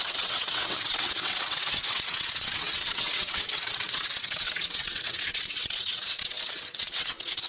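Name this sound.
shredder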